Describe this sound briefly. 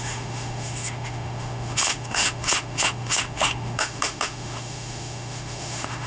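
Hard plastic toy handbag handled, opened and closed on its hinged lid.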